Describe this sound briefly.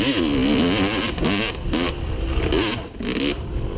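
Two-stroke engine of a 1998 Yamaha WR250Z enduro bike with a Pro Circuit exhaust, revving hard and dropping off the throttle over and over while riding a dirt track, with a raw, rapidly rising and falling note.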